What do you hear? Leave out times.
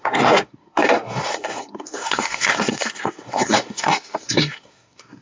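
A cardboard hobby box opened by hand and a foil trading-card pack wrapper torn open and crinkled. The sound comes as repeated bursts of rustling with short pauses, plus a few sharp crackles.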